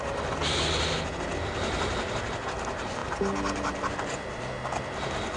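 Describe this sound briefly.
Cotton swab dampened with alcohol scrubbing the bare mechanism under a laptop's removed TrackPoint buttons: faint, irregular scratching and rubbing, done to clean out the suspected liquid residue that makes a button stick.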